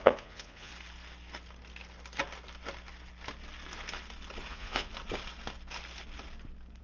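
Plastic bubble wrap crinkling and tearing as a folding pocket knife slits the wrapping open, with a dense crackle that swells in the middle. Two sharp clicks come right at the start.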